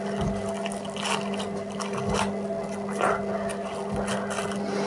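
A smoothie drink container being opened by hand: a few small clicks and handling noises, over a steady low hum that cuts off near the end.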